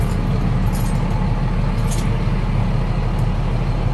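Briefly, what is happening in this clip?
Scania G400's diesel engine idling steadily at low revs, a low even hum.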